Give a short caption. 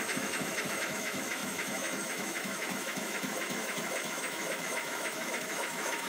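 Hotpoint front-loading washing machine running, its drum tumbling with water in it, making a steady mechanical churning.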